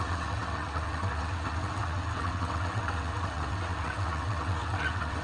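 Wood lathe running with a steady low hum, with an even rubbing hiss from a hand sanding the spinning wooden vase.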